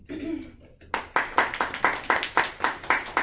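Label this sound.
clapping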